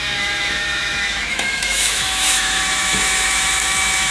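Instax Mini 11 instant camera's small motor whirring steadily as it pushes the exposed print out of the slot, its pitch shifting slightly about one and a half seconds in.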